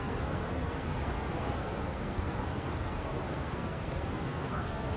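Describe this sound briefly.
Wind buffeting the microphone: a steady, flickering low rumble under a faint hiss, with two faint short chirps late on.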